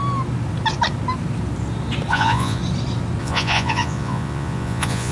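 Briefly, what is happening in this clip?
Long-haired tabby cat chattering at birds seen through a window: bouts of quick clicking and short squeaky chirps, broken by pauses.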